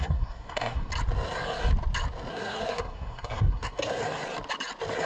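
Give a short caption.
Chainsaw chain being sharpened, with repeated short scraping strokes at an uneven pace. The chain has been dulled by cutting into sand.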